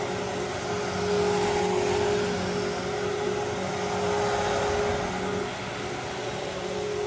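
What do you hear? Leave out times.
Riccar Vibrance Classic upright vacuum cleaner running on carpet: a steady motor hum with a rushing airflow noise that swells and eases as it is pushed back and forth.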